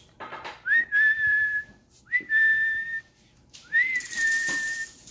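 A person whistling three times to call puppies, each whistle a quick upward slide into a held note of about a second.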